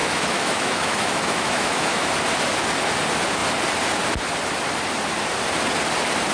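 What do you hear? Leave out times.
Heavy tropical downpour pounding onto standing floodwater, a steady dense hiss.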